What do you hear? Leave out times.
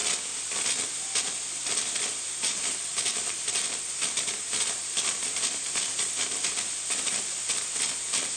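Gaggia Classic Pro espresso machine steam wands hissing steadily, venting steam into towels.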